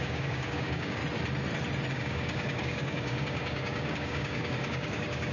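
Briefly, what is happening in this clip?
Glass bangle-making machine running steadily.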